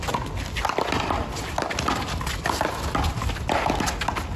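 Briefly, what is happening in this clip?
One-wall paddleball rally: sharp pops of the rubber ball struck by paddles and rebounding off the concrete wall.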